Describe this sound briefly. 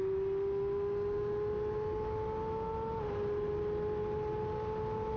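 Onboard sound of a racing sport bike's engine at high revs.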